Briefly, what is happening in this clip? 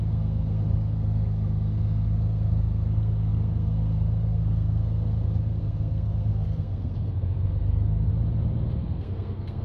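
2011 Peterbilt semi-truck's diesel engine running, heard from inside the cab as the loaded truck pulls away.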